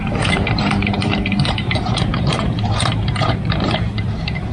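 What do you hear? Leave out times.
Hand tools clicking and clinking irregularly on metal as the bolts and washers of a motorcycle crash guard are fitted and tightened with a wrench.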